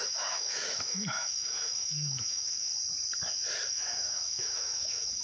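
Steady high-pitched drone of insects. Close-up chewing of a mouthful of food goes on throughout in a soft repeating rhythm, with two short hums of 'mm' early on and a longer 'mm-hmm' near the end.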